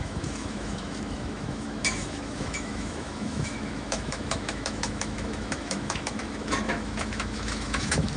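A steady low hum, with a quick run of sharp clicks and taps from about three and a half seconds in: a metal knife tapping and scraping on a crepe griddle as a folded crepe is cut.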